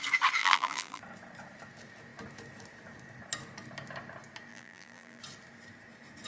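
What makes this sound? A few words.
frying eggs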